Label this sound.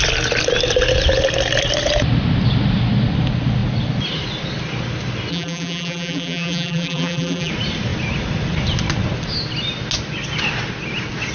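campfire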